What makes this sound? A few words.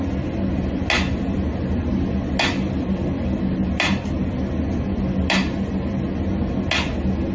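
metronome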